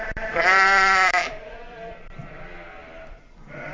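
Sheep bleating: one loud, quavering bleat about half a second in, lasting about a second, then fainter bleats.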